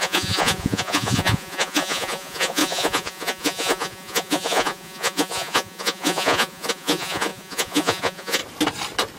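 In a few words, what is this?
hydraulic pump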